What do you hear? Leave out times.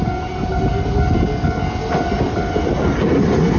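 Hiroden 3800-series Green Liner articulated tram running past at low speed.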